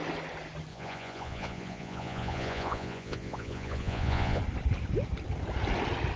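Shallow lake water sloshing and splashing as a Vizsla dog wades through it.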